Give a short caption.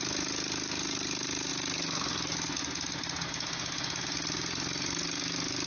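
A diesel engine running steadily on site.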